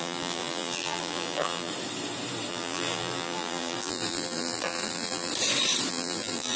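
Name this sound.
milk pitcher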